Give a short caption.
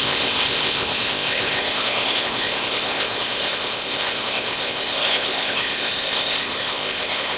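A shop power tool running steadily with a continuous hiss.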